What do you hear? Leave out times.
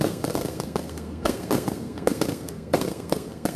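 Firecrackers going off in a dense, continuous rapid crackle of sharp bangs, dipping briefly a few times before picking up again.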